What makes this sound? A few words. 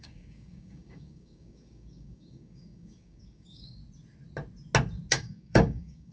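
mallet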